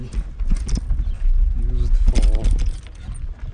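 Bicycle rattling and knocking as it rides over a rough gravel road, picked up through a handlebar-mounted camera, with irregular knocks over a steady low rumble. The rider's voice sounds briefly at the start and again about two seconds in.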